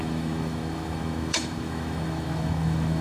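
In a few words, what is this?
engine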